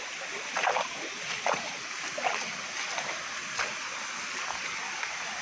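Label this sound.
stream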